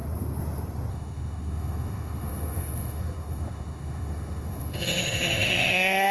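A deer bleat call: one long, wavering, nasal bleat about five seconds in, growing louder and cutting off sharply, blown to try to turn a buck off a doe's trail.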